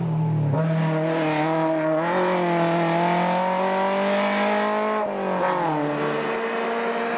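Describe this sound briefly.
1961 Volvo 122S rally car's four-cylinder engine revving hard as it drives past at speed. The pitch climbs through each gear and drops at every shift, several times over.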